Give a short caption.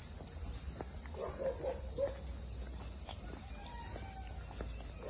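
Insects in the trees droning steadily at a high pitch.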